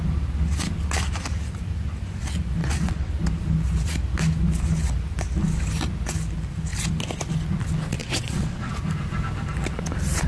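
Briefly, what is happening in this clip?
Battle Spirits trading cards being flipped through by hand: soft slides of card over card with scattered sharp clicks, over a faint steady low hum.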